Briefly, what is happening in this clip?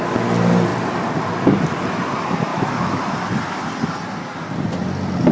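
Tuk-tuk under way, its small engine droning, with wind and road noise rushing through the open cabin.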